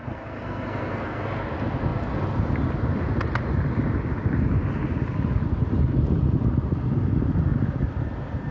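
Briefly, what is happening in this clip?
Motorcycle riding along, its engine running under wind gusting on the microphone.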